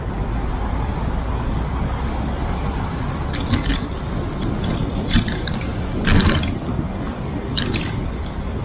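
Bicycle riding on an asphalt bike path: steady tyre and wind noise on a bike-mounted action camera, with a handful of sharp knocks and rattles as the bike goes over bumps. The loudest knock comes about six seconds in, where the path crosses a kerbed crossing.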